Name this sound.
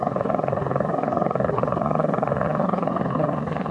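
helicopter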